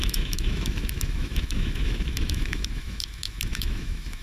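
Wind rumbling on the camera microphone from a slowly driving vehicle, easing a little after about three seconds, with irregular sharp ticks of raindrops hitting the camera.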